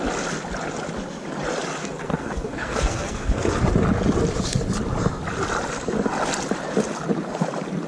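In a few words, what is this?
wading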